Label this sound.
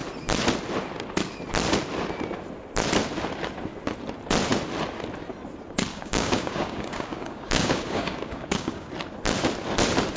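fireworks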